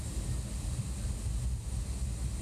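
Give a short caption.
Loud, steady low rumble of an airliner's cabin noise.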